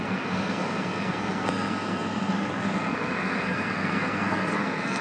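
Steady low drone of city traffic, with a few faint ticks over it.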